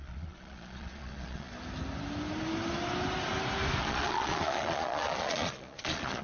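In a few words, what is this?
car engine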